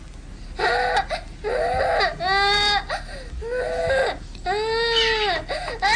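A young girl crying and wailing in a string of long, high sobbing cries with short breaks between them, starting about half a second in.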